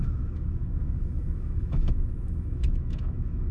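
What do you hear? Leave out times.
Steady low rumble inside a car creeping along, with a few sharp knocks and clicks scattered through it.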